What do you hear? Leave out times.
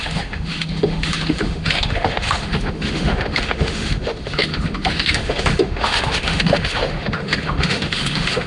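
Water lapping and slapping against the hull of a small boat.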